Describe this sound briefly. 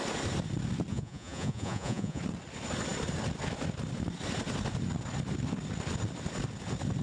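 Twin-turbine CH-47 Chinook tandem-rotor helicopter hovering low and setting down, its rotor blades chopping over a thin, high turbine whine.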